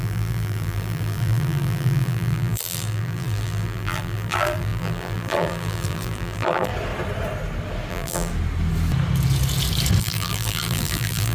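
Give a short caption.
Squid rings simmering in a saucepan of water, stirred with wooden chopsticks that knock sharply against the pan about half a dozen times, over a low steady hum.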